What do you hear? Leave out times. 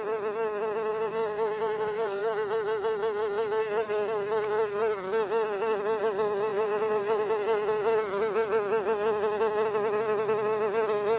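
Housefly buzzing in flight.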